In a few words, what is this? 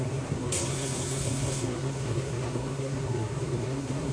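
shop machinery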